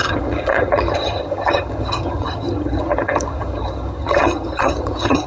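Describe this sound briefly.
Spin-on oil filter being turned onto its threaded mount by hand: faint scattered clicks and scrapes of metal and hand against the filter, about a dozen, irregularly spaced.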